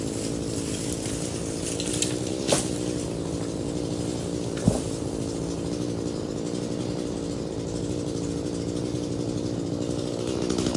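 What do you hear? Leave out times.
Gas chainsaw cutting up a crepe myrtle.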